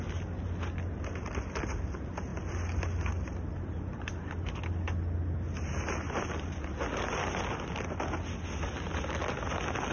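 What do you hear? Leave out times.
Plastic bags and a plastic tarp rustling and crinkling in irregular bursts as picnic gear is handled and laid out, with scattered small clicks over a steady low hum.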